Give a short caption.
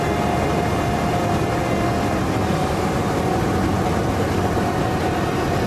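Cessna 172's piston engine and propeller droning steadily as heard inside the cockpit, with airflow noise over it.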